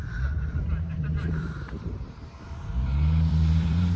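Jeep Wrangler engine working hard as it climbs a soft sand dune under load. A low engine note is heard, then about three seconds in it rises in pitch and grows loud, holding steady there.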